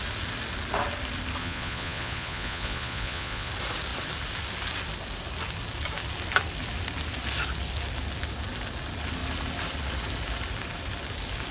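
Peas, carrots and onions frying in a pan with a faint, steady sizzle, stirred with a utensil that scrapes and clinks against the pan now and then; one sharp click comes a little past halfway.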